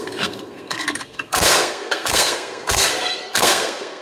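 Light mechanical clicks, then four pistol shots about two-thirds of a second apart, each fading with a short echo.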